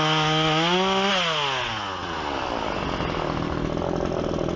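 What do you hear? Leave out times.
Craftsman chainsaw cutting hardwood sawmill cutoffs. It revs up and drops back several times and holds a steady pitch through the longer cuts.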